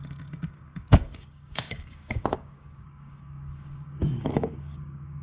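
Scattered clicks and knocks of metal parts and tools being handled against the aluminium housing of a Hitachi DH40FR jackhammer as it is taken apart. One sharp knock comes about half a second in, and a quick cluster of clicks comes near the end, all over a steady low hum.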